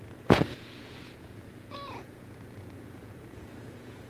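A sharp knock about half a second in, then a tabby kitten gives one short, high-pitched meow about two seconds in.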